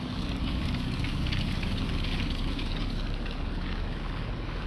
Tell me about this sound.
Sound effects > Vehicles
old opel astra
Sound of a combustion engine car passing, captured in a parking lot in Hervanta in December. Captured with the built-in microphone of the OnePlus Nord 4.
Car, field-recording, Tampere